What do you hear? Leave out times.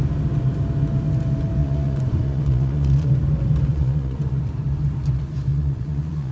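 Steady low rumble of a car's engine and tyres heard from inside the cabin as it drives slowly along a road.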